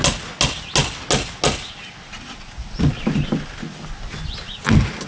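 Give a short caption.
Hammer striking a wooden plank door.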